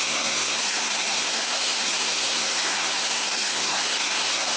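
Radiator brass-tank soldering machine hissing steadily and loudly, a constant rushing noise with no breaks.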